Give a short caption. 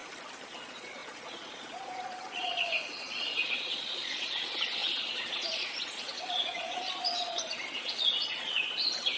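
Birds chirping and calling over a steady hiss.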